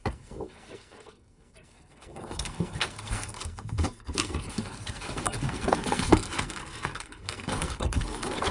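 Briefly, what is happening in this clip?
Cardboard box and plastic blister tray being handled as the action-figure packaging is opened and the tray pulled out: irregular scraping, rustling and small knocks.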